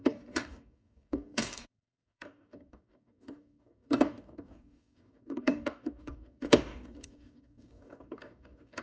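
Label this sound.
cordless drill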